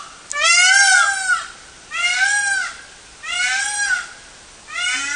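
An animal calling four times, each a drawn-out, rising-then-falling call under a second long, about one and a half seconds apart.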